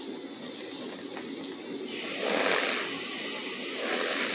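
Cornstarch being squeezed and crushed by hand, a soft powdery crunching with two louder swells, about two seconds in and near the end.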